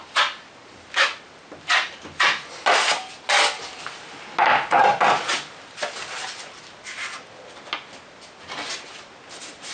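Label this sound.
drywall knife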